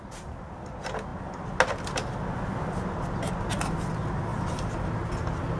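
Light plastic clicks and knocks, about eight, as the unscrewed plastic hose cover of a Hoover upright vacuum is worked loose and lifted. Behind them is a steady low rumble that grows louder over the first couple of seconds.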